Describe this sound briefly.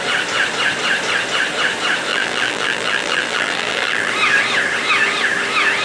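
Walking plush pig toy running.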